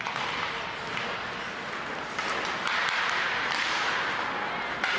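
Ice hockey play from a faceoff: sharp clacks of sticks on the puck and ice, starting with the draw and recurring every second or so. Under them is the scrape of skates on the ice, growing louder about two seconds in as the players rush the net.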